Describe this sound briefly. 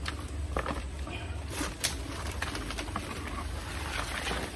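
Scattered knocks, clicks and rustles of hands working a plant and an old tree stump.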